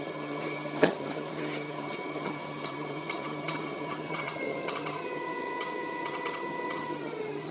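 Electric potter's wheel motor whining steadily, its pitch stepping down a little about four seconds in and dropping again near the end as the wheel slows. Faint scattered ticks run through it, with one sharper click about a second in.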